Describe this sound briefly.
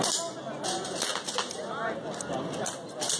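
Gunshots: many sharp reports at irregular intervals throughout, some louder than others.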